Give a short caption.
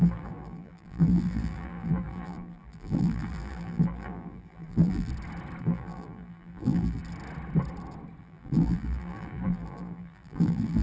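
Rowing double scull under way: water rushing along the hull in a surge with each stroke.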